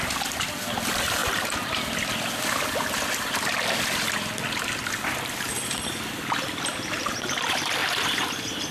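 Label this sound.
water splashing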